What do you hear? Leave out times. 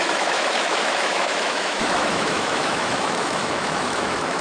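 Mountain stream rushing over rocks.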